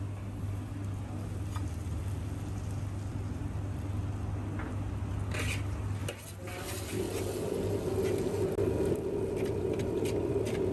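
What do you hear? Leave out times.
Mee goreng noodles sizzling in a wok while a steel spatula scrapes and clatters against the pan in quick, repeated strokes.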